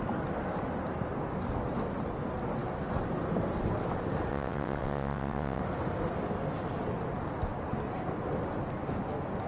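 Aircraft passing overhead: a steady, broad rumble with no clear rise or fall.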